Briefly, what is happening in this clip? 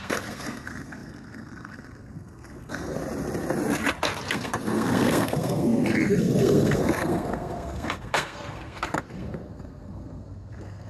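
Skateboard wheels rolling over coarse asphalt, swelling and fading as skaters ride past several times, with sharp clacks and knocks of boards hitting the ground.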